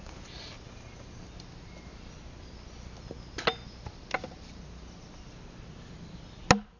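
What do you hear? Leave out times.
Sharp axe chops biting into the side of a soft white poplar log as it is hewn square into a beam.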